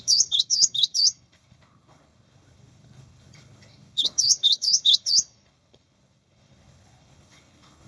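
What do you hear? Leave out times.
Cinereous tit (gelatik wingko) singing.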